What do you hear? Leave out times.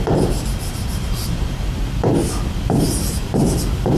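Marker pen writing on a whiteboard.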